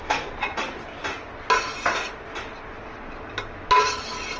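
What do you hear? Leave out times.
A metal spoon scraping and clinking against a metal cooking pot as leftover rice is scraped out, in a few separate strokes.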